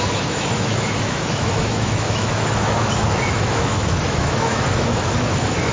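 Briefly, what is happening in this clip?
Outdoor ambience in a date palm grove.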